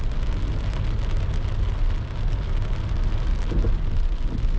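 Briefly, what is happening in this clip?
A car driving in the rain: a steady low road rumble with an even hiss of rain and wet tyres.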